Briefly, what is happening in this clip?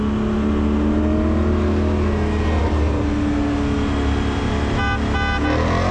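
Car engine holding steady revs.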